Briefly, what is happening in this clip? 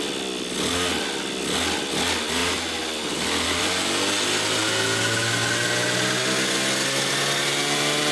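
Maruyama KC26MX brush cutter's 26cc two-stroke engine idling, blipped several times in quick succession.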